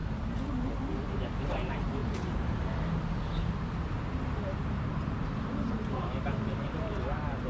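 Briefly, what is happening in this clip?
Background voices of people talking over a steady low hum.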